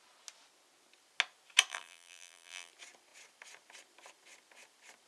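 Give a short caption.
Small screwdriver backing out the bottom-cover screws of a laptop: irregular sharp clicks and short scratches of the bit in the screw heads, with the small screws and tool tapped down on a plastic-covered surface.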